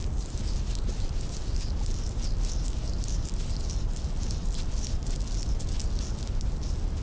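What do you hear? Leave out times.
Hands rubbing and scratching close to the microphone: a dense, steady crackle of small scratches and skin sounds.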